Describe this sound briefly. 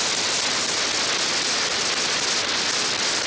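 Wind rushing over the microphone of a camera mounted on a moving bike, a steady loud noise with no engine note.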